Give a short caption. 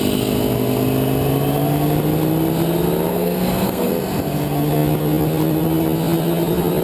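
Motorcycle engine heard onboard at track speed, its note climbing steadily under throttle.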